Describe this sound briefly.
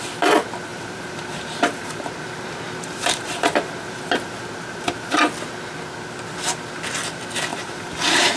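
Knife cutting part-frozen squid on a plastic cutting board: irregular sharp taps of the blade on the board.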